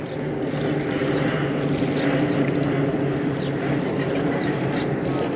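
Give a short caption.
An engine drones steadily at one even pitch.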